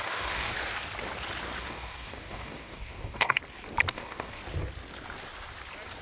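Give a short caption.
Seawater washing and rushing against the rocks, with wind on the microphone.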